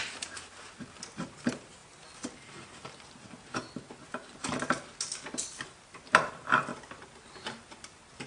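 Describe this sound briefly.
Irregular sharp metal clicks and knocks as a Subaru STI brake master cylinder is worked into place over the brake booster's mounting studs.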